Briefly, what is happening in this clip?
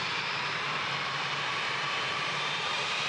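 Four GE CF6-80 turbofans of a Boeing 747-400 spooling up to takeoff thrust.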